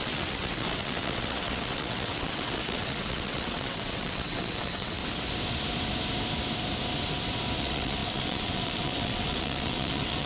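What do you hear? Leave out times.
F-22 Raptor's jet engines running at idle, a steady rushing roar with a high whine, kept running while the jet is hot-pit refuelled.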